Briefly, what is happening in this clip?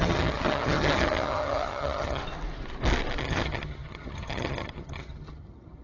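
Dashcam audio from inside a moving car: steady road and engine noise.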